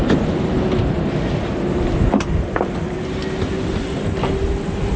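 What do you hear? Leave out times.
A handful of sharp knocks and bumps as a person climbs down into a sailboat's fibreglass cockpit locker, over a low rumble.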